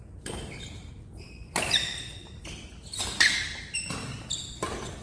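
Badminton rackets striking a shuttlecock back and forth in a rally, a sharp crack about every one to two seconds, with short high squeaks of shoes on the court floor between hits.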